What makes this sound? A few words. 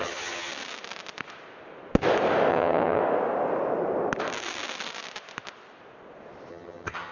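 fireworks cake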